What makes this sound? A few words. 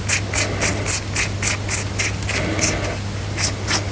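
nut and bolt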